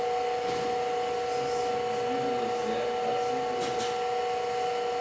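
Small electric drive motor of a model elevator running steadily as it moves the car along the shaft: a constant whine with two clear steady pitches.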